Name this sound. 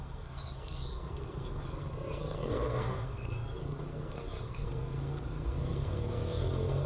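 ambience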